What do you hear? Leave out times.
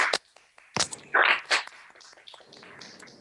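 A few people clapping briefly.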